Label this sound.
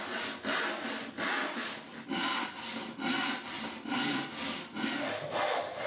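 handsaw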